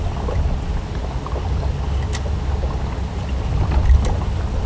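Low, uneven rumble of wind and water around a small fishing boat, with one short knock on the boat about four seconds in.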